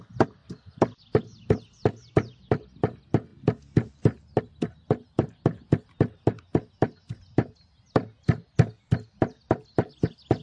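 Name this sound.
meat cleaver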